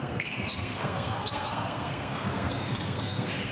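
Basketball game play: a ball bouncing repeatedly on the court, with short high sneaker squeaks and a background of voices.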